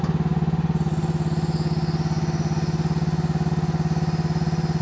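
KYMRON YH14 mini excavator's small gasoline engine idling steadily, an even pulsing note, while the machine digs at idle throttle.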